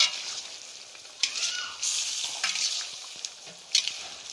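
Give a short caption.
Duck offal sizzling in a metal wok, stirred with a metal spatula that scrapes and knocks sharply against the pan several times.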